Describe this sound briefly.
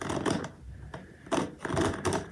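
Plastic Megaminx puzzle being turned by hand through a face-turn algorithm.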